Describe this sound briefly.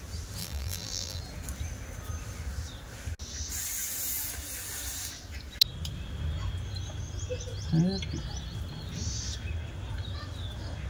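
Outdoor ambience: a low steady rumble with scattered bird chirps.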